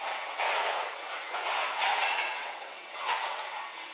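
Ramen broth being slurped from a bowl held to the mouth, in about three noisy draws, with light clinks of crockery.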